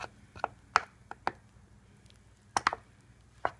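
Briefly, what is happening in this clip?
Irregular sharp taps and light scrapes of a utensil against a waffle maker's nonstick plates as waffle batter is spread across the tray, some coming in quick clusters.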